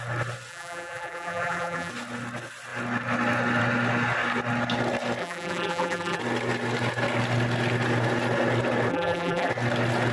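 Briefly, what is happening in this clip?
Commercial electric meat grinder running with a steady hum as it grinds raw chicken heads into mince.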